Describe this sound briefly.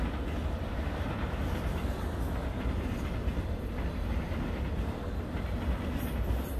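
Freight train of autorack cars rolling past with a steady rumble, its wheels clacking over the rail joints.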